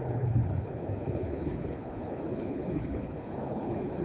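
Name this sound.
tram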